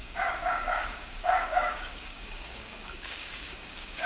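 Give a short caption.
Crickets chirping steadily in a fast even pulse.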